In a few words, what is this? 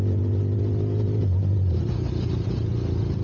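motorcycle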